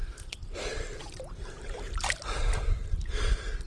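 Pool water sloshing and lapping against a camera held at the surface while a swimmer treads water, with a steady low rumble and a few sharp drips.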